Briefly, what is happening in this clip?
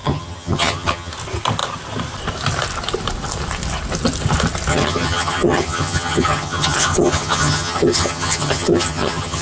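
Hand-cranked metal meat grinder turning, mincing dried apricots: an irregular run of clicks and knocks from the crank and auger as the fruit is forced through the plate.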